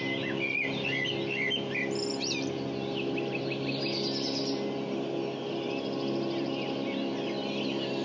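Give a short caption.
Songbirds singing in the dawn chorus.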